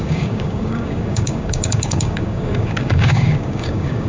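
Computer keyboard and mouse clicks: a quick run of about eight clicks in under a second about halfway through, with a few single clicks around it.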